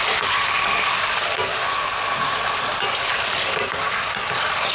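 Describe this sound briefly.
Chicken pieces sizzling as they fry in hot oil with ginger garlic paste in a stainless steel pot. A spatula stirs them, scraping and knocking against the pot now and then.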